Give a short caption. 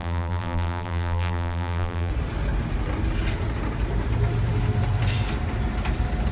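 Scania 111 truck's 11-litre straight-six diesel engine running under way, heard from inside the cab as a steady low rumble.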